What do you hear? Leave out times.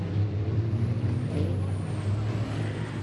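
Racing truck's diesel engine running loud and steady under power.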